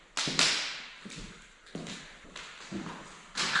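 Footsteps and knocks of someone walking across a worn parquet floor: a few taps and thuds, the loudest about half a second in.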